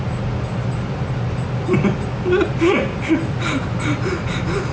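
Breathless, wheezing laughter: a run of short, squeaky, high-pitched gasps starting about two seconds in, over a low steady hum.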